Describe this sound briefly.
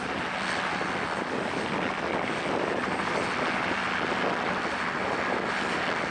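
Helicopter turbine and rotor noise.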